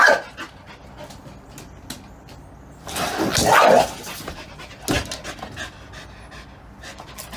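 A dog giving loud, breathy barks: a short one at the start and a longer one about three seconds in, then a few shorter sounds near the end.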